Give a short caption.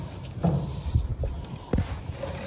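Scattered knocks and clunks from a floor jack and a fuel tank being handled under a truck, with low, indistinct talk.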